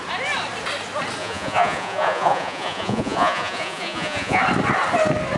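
A dog yipping and barking repeatedly over people's voices, with short high calls that rise and fall in the first second.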